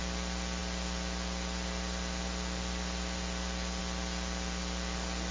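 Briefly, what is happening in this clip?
Steady electrical mains hum with a stack of evenly spaced higher overtones.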